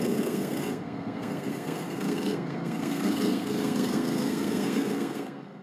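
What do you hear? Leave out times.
Roughing gouge cutting a spinning mahogany and spotted gum blank on a wood lathe, truing the octagonal blank round: a loud, continuous rasping cut over a steady low hum.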